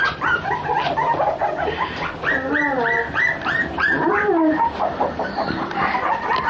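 Litter of five-week-old Staffordshire puppies whimpering and yipping: short high-pitched cries, many of them falling in pitch, coming one after another.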